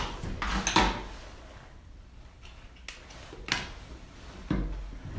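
Objects being handled close to the microphone: a sharp click at the start, then a few separate knocks and bumps with quiet between them.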